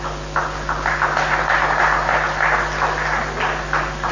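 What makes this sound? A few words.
applause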